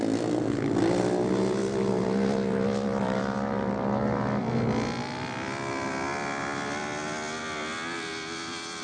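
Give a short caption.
Several racing motorcycle engines revving up and down as the bikes pass.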